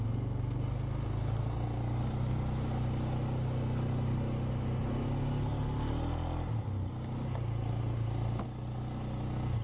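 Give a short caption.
Polaris Sportsman ATV engine running steadily under throttle.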